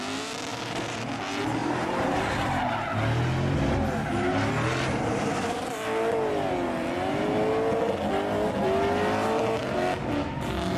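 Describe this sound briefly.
Car engines revving hard, their pitch sweeping up and down again and again, over steady tire squeal and screech as a BMW 3 Series sedan and a Chevrolet Silverado pickup spin donuts and slide.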